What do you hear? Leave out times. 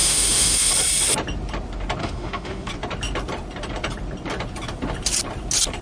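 Production-line machinery running steadily with a bright hiss on top, as spinning sanding drums finish rice-husk cutting boards fed by a belt conveyor.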